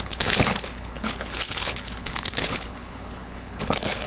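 Clear plastic bags of model-kit runners crinkling and rustling as they are handled and packed back into the cardboard kit box, in irregular bursts with a short lull about three seconds in.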